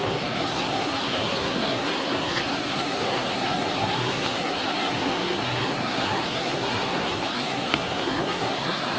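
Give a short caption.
Self-propelled modular transporter's diesel power pack running steadily, a continuous drone with a faint hum.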